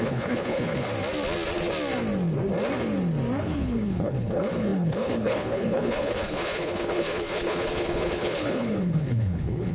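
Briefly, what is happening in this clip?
Loud superbike engines revved at a standstill.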